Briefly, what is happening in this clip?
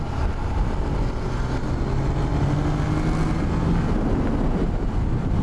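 Triumph Trident 660's inline three-cylinder engine under way, its note rising in pitch several times as it accelerates and dropping back between rises.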